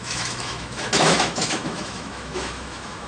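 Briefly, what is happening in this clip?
Irregular sharp metal bangs and clatter as a desktop computer's steel tower case is struck and wrenched apart with hand tools.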